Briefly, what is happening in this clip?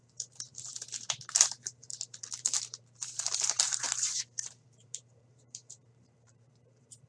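A hockey card pack's wrapper crinkling and tearing open in a series of rustling bursts.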